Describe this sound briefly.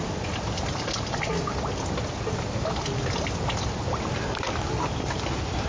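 Runoff from a hailstorm trickling and dripping.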